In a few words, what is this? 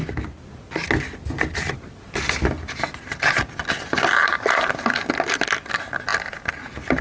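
paper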